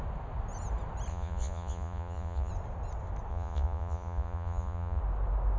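A squeaky dog toy squeaked in rapid, high-pitched bursts as a Patterdale terrier chews it in its mouth. The squeaking comes about half a second in and lasts a couple of seconds. A steady low rumble sits underneath.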